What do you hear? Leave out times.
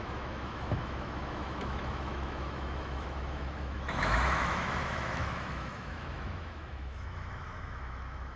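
Paccar 460 bhp Euro 6 diesel engine of a DAF XF106 tractor unit idling steadily.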